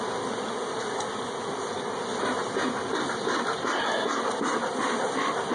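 Honeybees buzzing around open hive combs; from about two and a half seconds in, a bee smoker's bellows is pumped in quick repeated puffs, louder than the buzz.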